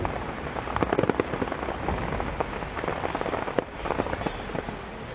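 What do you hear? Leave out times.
Aerial fireworks bursting: a dense run of crackling pops and bangs over a low rumble.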